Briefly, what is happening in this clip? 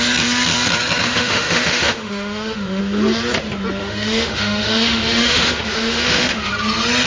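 Drift car's engine held at high, steady revs while the car slides sideways, its tyres skidding on the wet track.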